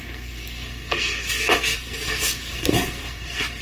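Large rolled paper poster being handled and unrolled: a few short crackles and rustles of the stiff paper, the loudest a little under two seconds in.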